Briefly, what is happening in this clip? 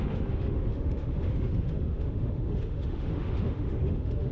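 Mountain bike riding fast on a dirt forest trail: steady wind rumble on the bike-mounted camera's microphone, with tyre noise and frequent small rattles and clicks from the bike over the bumps.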